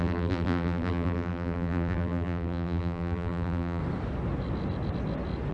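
Steady low rumbling background noise, with faint high repeated notes about halfway through and again near the end.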